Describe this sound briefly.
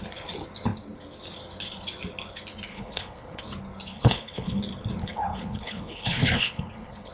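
Handling noise of jewelry being picked up and sorted.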